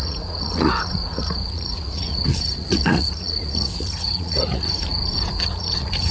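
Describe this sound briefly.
Crickets chirping steadily in a high, even trill.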